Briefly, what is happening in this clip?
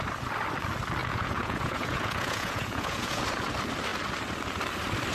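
Steady rushing noise on a moving motorcycle: wind and road noise, with no engine note standing out.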